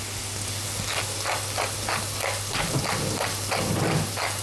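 Hand pepper mill being twisted, grinding pepper in a steady run of short crunching strokes, about three a second, starting about a second in.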